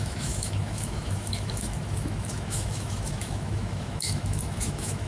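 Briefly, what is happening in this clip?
Small wet squishing sounds and scattered soft clicks from fingers mixing rice and rajma curry on a plate, and from a mouthful being taken.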